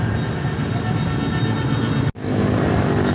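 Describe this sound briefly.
Steady street traffic: motorbikes and scooters passing on a town road, engine and tyre noise.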